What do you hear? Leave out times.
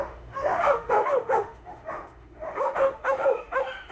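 Shelter dogs barking in their chain-link kennel runs, several at once, in bursts with short lulls between.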